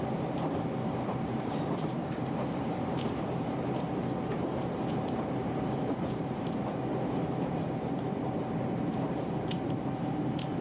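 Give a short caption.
JR Hokkaido KiHa 261 series diesel express railcar running at speed, heard from inside the passenger cabin: a steady drone of engine and wheel-on-rail noise with a constant tone over it.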